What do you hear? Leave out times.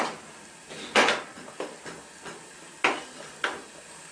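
Sharp, irregularly spaced knocks and clacks of kitchen items being handled, about seven of them.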